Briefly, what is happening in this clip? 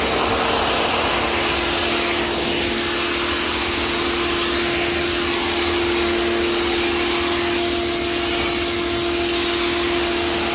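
Pressure washer running, a steady motor-and-pump hum over the hiss of the water jet hitting the tiles.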